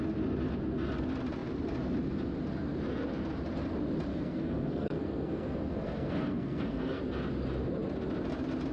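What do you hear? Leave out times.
Loaded log truck driving, its diesel engine and road noise picked up by a camera mounted on the truck beside the logs.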